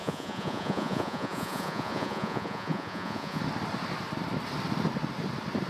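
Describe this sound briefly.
Steady road and wind noise of a car driving along, heard from inside the car.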